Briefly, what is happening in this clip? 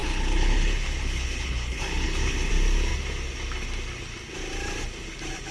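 Go-kart engine heard from onboard, its pitch rising and falling as the driver accelerates and eases off through the corners, with low rumbling wind noise on the camera microphone.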